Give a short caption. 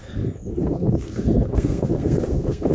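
Wind buffeting the microphone on an exposed hilltop: an irregular, gusty low rumble.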